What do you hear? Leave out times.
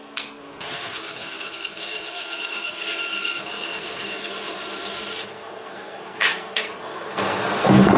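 Woodworking machines in a run of short shots. A jointer runs with a steady hum as a thick hardwood block is fed across its cutterhead, and later a bandsaw cuts through a block with a quieter, noisier sound.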